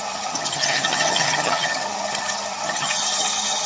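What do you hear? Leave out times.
Scuba diver breathing through a regulator underwater.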